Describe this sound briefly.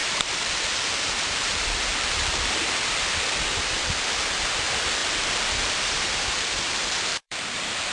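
Waterfall.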